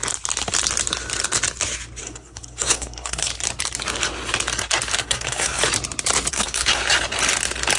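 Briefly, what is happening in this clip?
Clear cellophane wrapping crinkling and paper craft pieces rustling as they are handled and unwrapped.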